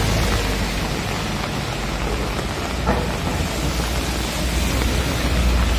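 Light rain falling steadily on a wet paved street and on an umbrella held over the microphone, an even hiss with a low rumble underneath.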